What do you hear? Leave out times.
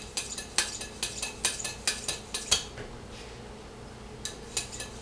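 Hand-operated bicycle shock pump (rated to 300 PSI) being worked to pump air through a Schrader valve into a homemade air-powered shell.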